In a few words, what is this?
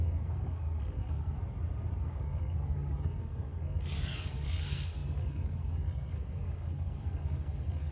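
insect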